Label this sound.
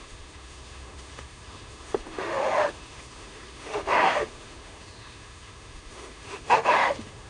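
dog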